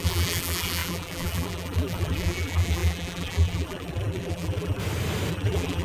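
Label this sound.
engine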